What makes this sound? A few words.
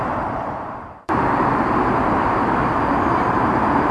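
car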